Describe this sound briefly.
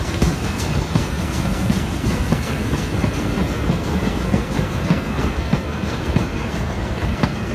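Steam train with a tank locomotive passing close by, growing steadily louder as it comes near.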